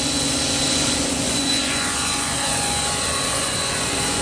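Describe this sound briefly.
Electric radio-controlled model helicopter spooling up.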